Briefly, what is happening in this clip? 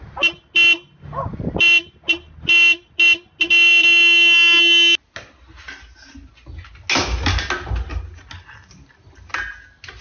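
Car horn of a parked SUV sounded by a dog sitting in the driver's seat: about six short toots.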